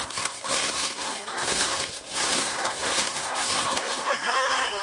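A large flock of chickens calling and clucking, with many sharp clicks and knocks through the middle and a run of repeated squawking calls near the end.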